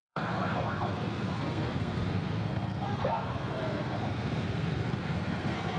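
Street traffic noise from motorcycle engines running in a slow-moving crowd, steady throughout. A couple of short rising wails cut through, one near the start and one about three seconds in.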